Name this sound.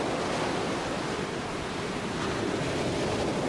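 ocean waves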